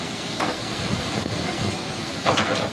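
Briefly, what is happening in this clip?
JCB JS140 tracked excavator's diesel engine running under load as the steel bucket digs into and lifts broken stone, with rocks repeatedly clattering and knocking against each other and the bucket.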